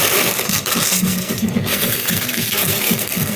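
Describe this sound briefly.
Small plastic Lego pieces clattering and rattling inside crinkly plastic bags as the bags are handled and opened.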